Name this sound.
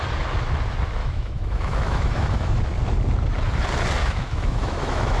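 skis on snow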